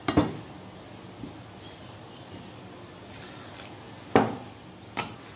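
A metal spoon mixing thick pakora batter in a glass bowl, clinking against the glass: sharp clinks about half a second in and about four seconds in, with lighter ones near the end.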